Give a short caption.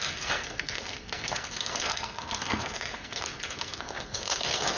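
Crinkling and rustling of a diamond-painting canvas.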